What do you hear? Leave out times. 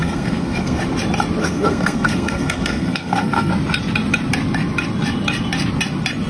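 Irregular clinking and scraping of metal against a large aluminium cooking pot as its lid is lifted and biryani is served from it, over a steady background rumble.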